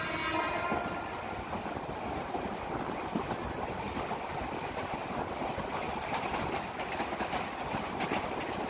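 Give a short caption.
A train running on the track.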